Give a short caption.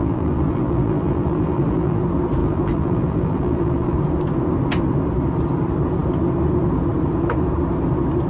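Steady cabin noise inside a Boeing 737-900ER during descent: a low, even rush of airflow and engine sound.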